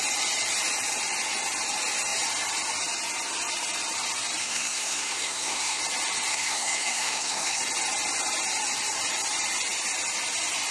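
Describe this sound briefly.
Small handheld hair dryer running steadily while blow-drying a dog's fur: a loud, even rush of air with a faint steady high whine.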